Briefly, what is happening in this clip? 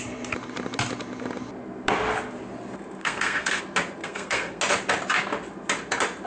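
Typing on a computer keyboard, in several bursts of rapid key clicks with single sharp clicks between them.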